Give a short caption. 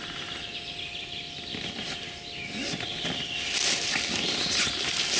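Dry leaf litter and camouflage fabric rustling and crackling as a strapped bag is handled and set down against a tree trunk.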